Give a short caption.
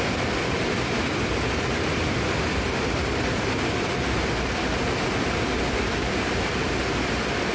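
Steady, even rushing noise from car wash equipment, with no distinct knocks, voices or passing sounds.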